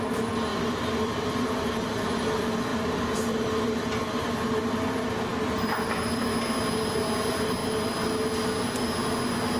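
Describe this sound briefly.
Bakery machinery running: a loud, steady mechanical drone with a constant hum.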